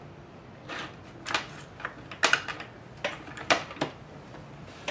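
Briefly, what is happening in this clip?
Plastic back cover of a Samsung Galaxy Tab 3 tablet being pried open by hand and with a thin tool: irregular sharp plastic clicks and snaps as the case clips give.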